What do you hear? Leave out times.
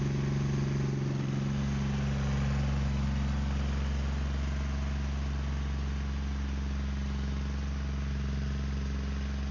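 Small farm tractor's engine running slowly with a rough beat.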